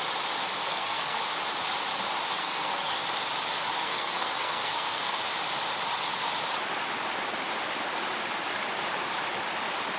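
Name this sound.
water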